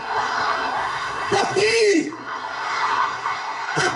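A large audience calling back together in a hall, answering a spoken greeting of peace. About halfway through, a man's amplified voice calls out once over the crowd.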